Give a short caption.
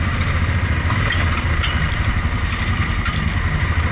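Engine of an off-road quad (side-by-side utility vehicle) running steadily as it drives along a snow-packed road, with a few sharp clicks over the hum.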